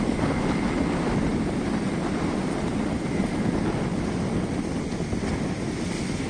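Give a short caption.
Ocean surf breaking and washing over shoreline rocks, with wind buffeting the microphone, a steady noise throughout.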